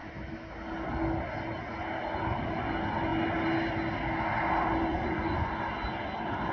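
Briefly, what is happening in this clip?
Twin-engine jet airliner's turbofans running at taxi power: a steady rushing hum with a thin high whine.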